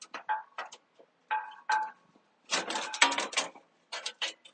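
Light metallic clicks, taps and clinks of a sprint car's side body panel being worked into place against the chassis and muffler. They come in scattered bunches, some with a brief ring, and grow busier in the second half.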